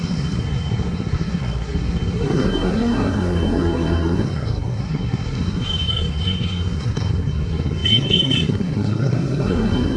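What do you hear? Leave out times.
A motor vehicle's engine revving up and easing off in about four surges, over a constant low rumble.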